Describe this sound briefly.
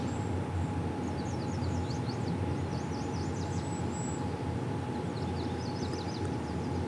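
Steady low rumble of outdoor ambience with a faint constant hum, over which birds chirp in several quick runs of short, high, falling notes.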